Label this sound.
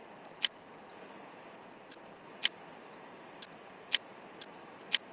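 computer mouse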